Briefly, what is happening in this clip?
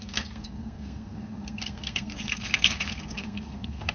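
Tongs clicking and scraping against a foil-lined grill tray as grilled chicken legs are turned, with foil crinkling.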